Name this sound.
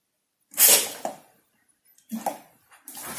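dog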